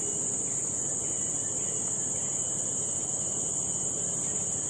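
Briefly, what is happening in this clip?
Insect chorus, crickets or cicadas, holding one continuous high-pitched shrill drone without a break.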